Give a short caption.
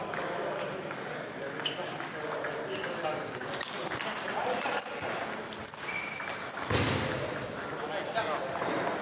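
Table tennis ball striking the bats and the table in rallies, a run of short sharp clicks and high pings in a large hall, with voices in the background.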